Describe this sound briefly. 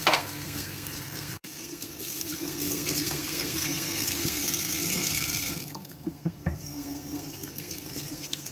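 Hot water running from a kitchen tap and splashing over a metal CPU heat sink held in a stainless steel sink.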